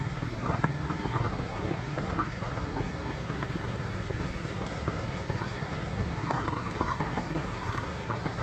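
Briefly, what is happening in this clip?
Water running and bubbling, with a low rumble underneath.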